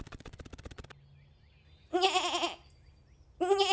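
Two wavering, goat-like bleats serving as a llama character's voice, the first about two seconds in and the second starting near the end. Before them comes a rapid clatter that stops about a second in.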